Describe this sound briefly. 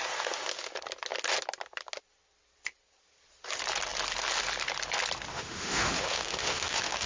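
Plastic instant-noodle packets (Samyang Jjajang Hot Chicken Flavor Ramen) crinkling as they are handled and stacked.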